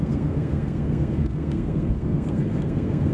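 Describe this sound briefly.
Airbus A320 cabin noise during the landing rollout: a steady low rumble of the wheels on the runway and the engines, heard from inside the cabin over the wing.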